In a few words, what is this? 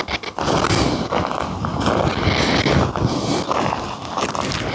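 footsteps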